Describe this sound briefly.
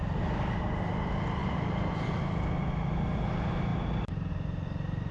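Moving motor vehicle's engine and road noise, steady, with a whine that climbs slowly in pitch.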